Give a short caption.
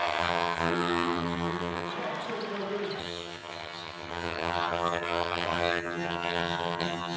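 Live basketball game sound in an echoing sports hall: the ball bouncing on the hardwood court, sneakers squeaking and indistinct voices of players and spectators.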